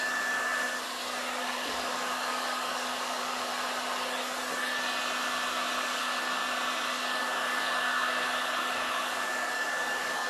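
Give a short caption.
Electric heat gun running steadily, blowing hot air over wet epoxy resin to spread the white wave edge into cells.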